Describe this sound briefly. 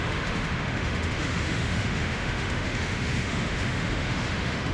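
Triumph motorcycle rolling slowly across a steel truss bridge, its tyres rattling over the deck in a steady clatter, with engine and wind noise beneath.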